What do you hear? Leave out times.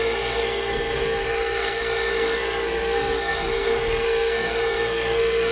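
CNC router spindle at 24,000 rpm driving a 6 mm single-flute end mill through aluminium on an adaptive roughing pass: a steady, high-pitched cutting whine with a constant pitch.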